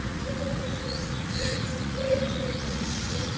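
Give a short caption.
Small birds chirping and calling on and off, over a low steady background hum.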